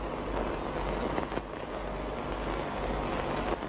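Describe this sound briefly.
A steady rushing noise over a low rumble.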